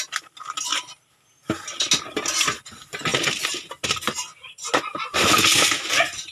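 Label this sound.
dog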